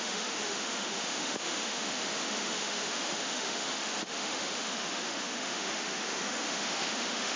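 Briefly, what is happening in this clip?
Floodwater rushing steadily.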